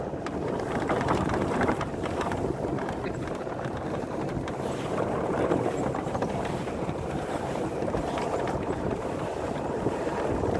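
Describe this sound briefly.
Golf cart driving on a snow-covered road: a steady rumble of the cart and its tyres on snow, with several sharp knocks and rattles along the way.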